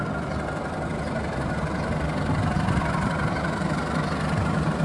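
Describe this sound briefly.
Diesel locomotive hauling a passenger train as it approaches.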